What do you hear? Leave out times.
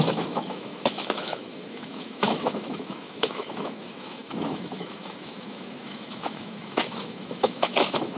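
A steady high insect buzz from the plantation under irregular sharp knocks and thuds, made as oil palm fruit bunches are speared with a pole and tossed up onto the load in a pickup's bed. The knocks come in clusters.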